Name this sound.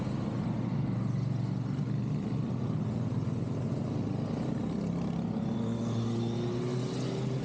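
motorcycle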